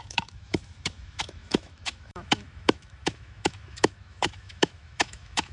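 Wooden pestle pounding chilli and garlic spice paste in a wooden mortar: a steady series of dull knocks, about two or three strokes a second.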